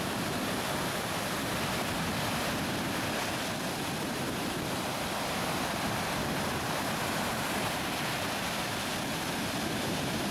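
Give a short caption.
Waves breaking on a sandy beach: a continuous, loud rushing of surf.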